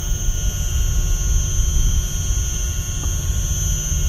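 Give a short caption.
Low, gusting wind rumble on the microphone, with a steady high-pitched whine.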